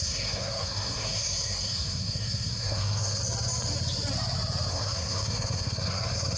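Steady high-pitched insect drone with a continuous low rumble underneath.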